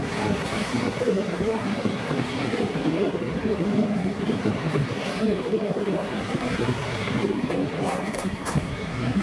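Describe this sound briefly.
NS ICNG (Alstom Coradia Stream) electric multiple-unit train pulling out and running past: a steady rumble of wheels on rail.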